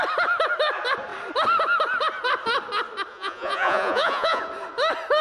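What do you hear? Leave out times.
Several men laughing hard together, in quick repeated bursts.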